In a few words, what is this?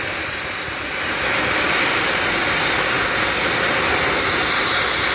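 cutting torch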